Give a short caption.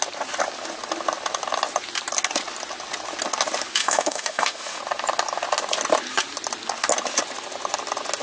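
Screwdriver and hands working on a small metal instrument housing: irregular clicks, scrapes and light rattles as screws are undone and the box and its plate are handled.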